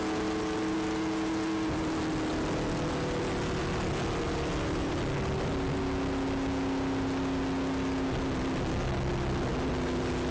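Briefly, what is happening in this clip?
Stock car's V8 engine running flat out at high speed, heard from inside the cockpit over heavy wind and road noise. The engine note sags slightly and climbs again a few times.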